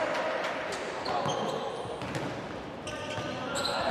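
A futsal ball knocking against feet and the wooden hall floor as it is played, with players' voices in the hall and a few short high squeaks.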